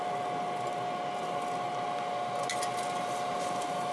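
Raw steaks sizzling on a hot grill grate beside chicken already cooking, a steady hiss with a constant hum underneath. A few light clicks of the metal grill tongs as the steaks are laid down.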